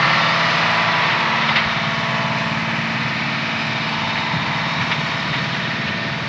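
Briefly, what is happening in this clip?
A vehicle engine running steadily with a low hum, growing gradually fainter.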